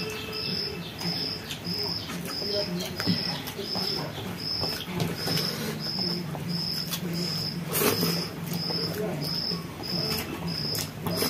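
Fingers mixing rice and curry on steel plates, giving scattered soft clicks and scrapes, the loudest about two-thirds of the way in and near the end. Underneath, a high chirp repeats evenly about three times every two seconds over a low steady hum.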